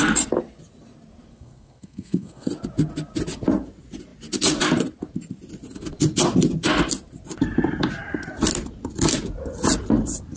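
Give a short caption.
Kitchen knife slicing through raw sweet potato and knocking on a thick wooden cutting board: an irregular run of crisp cuts and knocks.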